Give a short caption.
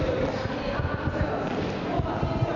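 Many children's feet thudding irregularly on a sports hall floor as they march with high knees, in a large echoing hall.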